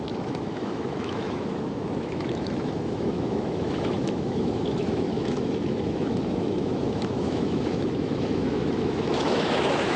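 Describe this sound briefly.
Seawater surging and washing over the rocks at the tide line, a steady rush.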